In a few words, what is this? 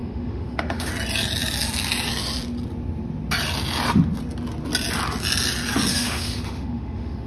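sand scraping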